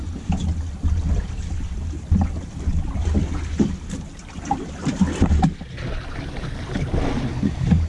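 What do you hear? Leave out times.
Wind buffeting the microphone on a small boat, with irregular knocks and rattles from wire-mesh prawn traps being handled at the gunwale.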